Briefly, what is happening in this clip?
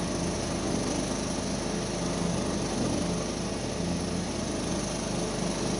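Riding lawn mower engine running steadily while mowing through tall, thick grass.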